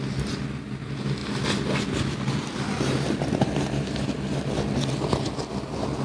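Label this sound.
nylon fabric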